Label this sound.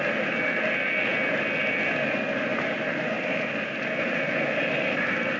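jet engine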